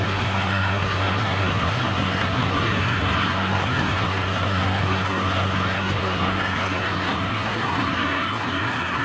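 Car driving at highway speed, heard from inside the cabin: a steady engine drone under road and wind noise, easing slightly over the last few seconds.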